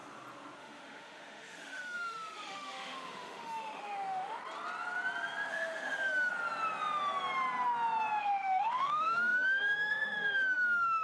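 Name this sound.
siren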